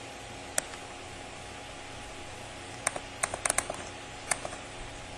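Computer mouse clicking: one click about half a second in, a quick run of five or six clicks just past the middle, and another near the end, over a steady low electrical hum.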